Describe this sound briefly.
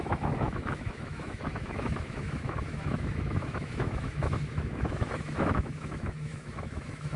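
Motorboat under way: a steady low engine hum under wind buffeting the microphone and water rushing and splashing past the hull.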